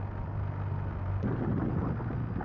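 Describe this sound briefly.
BMW motorcycle engine droning steadily at freeway speed, mixed with wind and road rumble on a helmet-mounted microphone.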